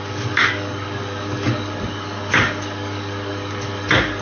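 Kitchen knife cutting through pears and striking a wooden cutting board: three sharp knocks, a second and a half to two seconds apart, over a steady low hum.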